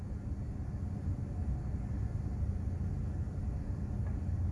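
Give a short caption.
Steady low rumble and hum of a container ship under way, its engine and hull droning, swelling and easing slightly from moment to moment.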